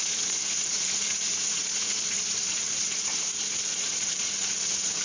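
Pork and bacon frying in a pan left on the heat, sizzling with a steady hiss. A low steady hum runs underneath.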